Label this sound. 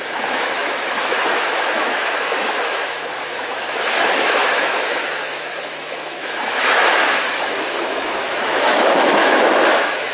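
ocean waves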